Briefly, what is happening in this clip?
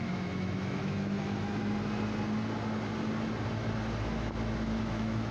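Motorcycle engine running steadily at cruising speed, with wind noise on the microphone.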